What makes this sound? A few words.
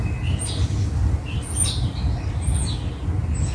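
bird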